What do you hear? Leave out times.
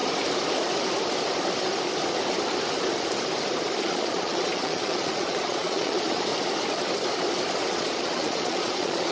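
Steady rain falling on trees and grass, an even hiss that does not let up.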